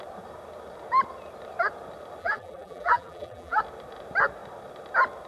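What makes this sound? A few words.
dog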